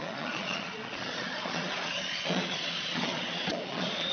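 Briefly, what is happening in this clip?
Electric R/C monster trucks running flat out across a concrete floor.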